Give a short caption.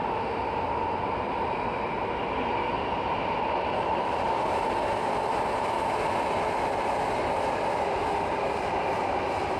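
SMRT Circle Line Alstom Metropolis C830 train running between stations, heard from inside the passenger car with the doors closed: a continuous rolling rumble of the train under way.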